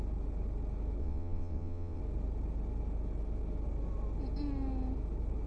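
Steady road and engine rumble inside a moving car, with a cat meowing from its carrier: one meow trailing off at the start and another short, slightly falling meow about four and a half seconds in.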